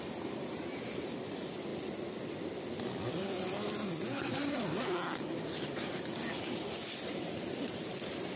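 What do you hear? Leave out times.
Outdoor ambience of insects keeping up a steady high-pitched buzz over a steady background hiss.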